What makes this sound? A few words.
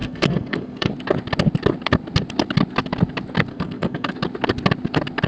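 speed wrench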